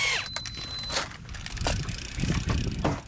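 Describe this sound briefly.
Electric fishing reel's motor winding in line with a steady whine that wavers in pitch as the load on the line changes.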